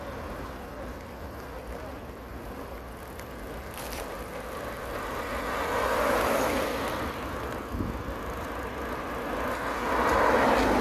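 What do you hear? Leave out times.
Road traffic.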